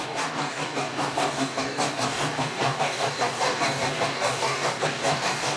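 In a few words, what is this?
steam locomotive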